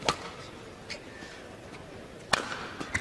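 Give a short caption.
Badminton rally.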